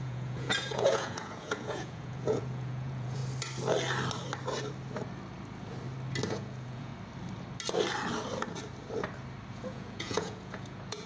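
A perforated metal skimmer stirring egg fried rice with vegetables in a metal pot, scraping the pot's sides and bottom in irregular strokes with metal clicks.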